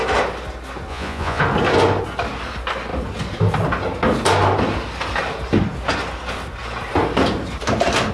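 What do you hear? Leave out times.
Wooden doghouse frame of pine lumber being wrestled through a doorway: irregular knocks, bumps and short scrapes of wood against the door frame and floor.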